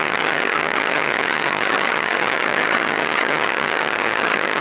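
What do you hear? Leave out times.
Concert-hall audience applauding steadily.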